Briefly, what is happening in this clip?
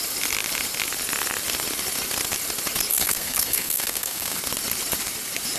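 Irregular metallic clicks, taps and scrapes of hand tools and fittings as a turbocharger is bolted onto a diesel engine, over a steady hiss. The clicks come in short clusters.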